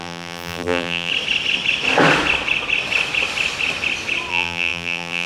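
An insect trilling in quick even pulses, about seven a second, that starts about a second in and stops near the end. A short louder noise breaks in about two seconds in.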